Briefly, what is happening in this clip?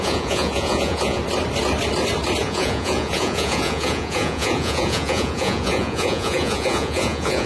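Hydraulic breaker on a LiuGong excavator hammering rock with rapid, evenly spaced blows over the low hum of the excavator's engine.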